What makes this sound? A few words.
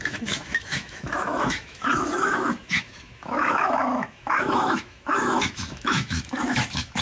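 dog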